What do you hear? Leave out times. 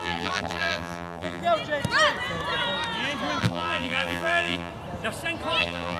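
Many voices calling and shouting across an outdoor soccer field, with no clear words: young players and sideline spectators during play.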